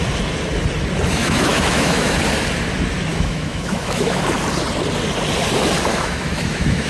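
Small waves washing up onto a sandy beach and drawing back, the surf's hiss swelling twice. Wind buffets the microphone with a low rumble.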